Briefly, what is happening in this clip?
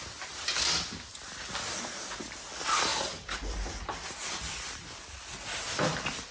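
A wooden interior door opened by its lever handle: latch clicks and several short scuffing, rustling noises.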